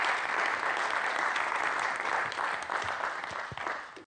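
Audience applauding, a dense steady clatter of many hands clapping that cuts off suddenly near the end.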